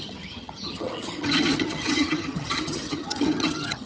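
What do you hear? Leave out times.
Cooking oil poured into an empty metal kadai.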